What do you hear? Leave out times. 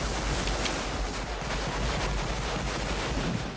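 Battle gunfire.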